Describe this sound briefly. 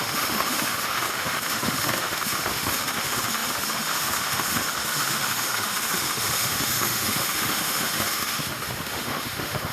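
Motorcycle running at a steady cruise, its engine mixed with wind and tyre noise on a wet road.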